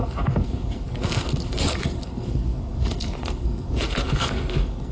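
Plastic and paper packets being handled, crinkling and rustling in irregular bursts with scattered small clicks and taps.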